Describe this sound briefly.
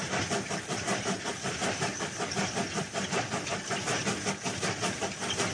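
Heavy railway track-laying machinery running steadily: a dense, unchanging engine noise with a fast, uneven flutter.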